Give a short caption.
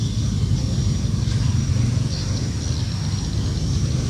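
Steady high insect buzz over a low steady hum.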